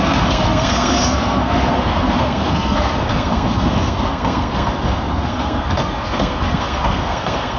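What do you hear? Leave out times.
Diesel High Speed Train with Class 43 power cars pulling out.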